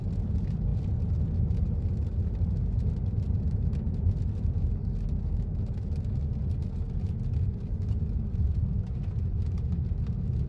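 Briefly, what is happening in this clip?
Steady low rumble of engine and tyre noise inside a car's cabin while it is driven slowly on a wet road.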